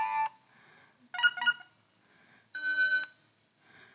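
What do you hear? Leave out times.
BlackBerry Curve 8530 phone speaker playing previews of its built-in notifier tones as the list is scrolled.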